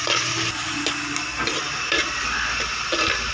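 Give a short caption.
Chopped onions and curry leaves sizzling in hot oil in a clay pot while being stirred with a steel spoon, the spoon scraping and clicking against the pot at irregular moments.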